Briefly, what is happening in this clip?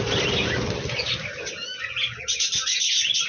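A flock of budgerigars chattering and chirping in bursts.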